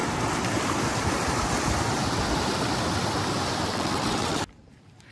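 Water rushing over a small rocky cascade in a river, a loud steady rush that cuts off abruptly about four and a half seconds in. After it there is quiet with a few faint clicks.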